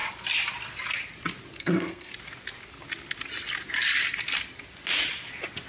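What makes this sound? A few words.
plastic packaging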